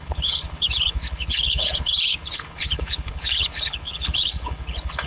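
Muscovy ducklings peeping faintly: a quick scatter of short, high peeps.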